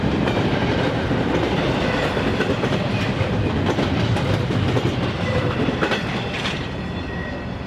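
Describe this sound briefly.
Freight train cars rolling past at close range: a steady rumble of steel wheels on rail with clicking over the joints.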